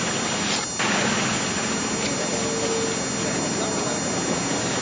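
Steady wind and water noise on an old camcorder's microphone, with faint indistinct voices in the background; the sound drops out briefly about a second in.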